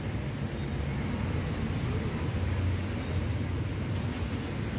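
Steady low rumble of city street traffic and general street ambience.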